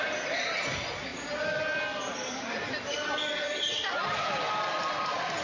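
Basketball bouncing on a hardwood gym floor during play, with players' and spectators' voices calling out in a large gymnasium.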